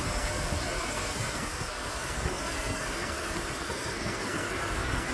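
Steady engine and road noise of a moving vehicle, with a low, uneven wind rumble on the microphone.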